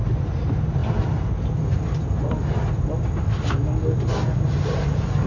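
Steady, high-pitched insect drone, one unbroken tone, over a low background rumble with a few faint clicks.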